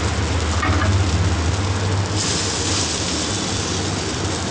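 Sprouts tikka patties sizzling as they fry on a hot, greased tawa griddle, with a short tap about a second in.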